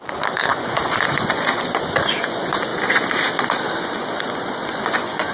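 Wood campfire crackling: irregular sharp snaps and pops of burning wood over a low steady hiss, starting under half a second in.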